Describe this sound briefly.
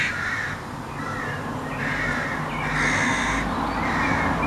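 Crows cawing over and over: short calls come at irregular intervals, often two or three close together.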